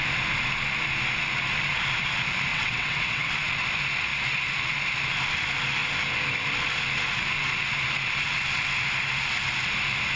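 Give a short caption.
Steady wind rush over a car-mounted camera at track speed, with the Porsche 911 Carrera S's flat-six engine running faintly underneath.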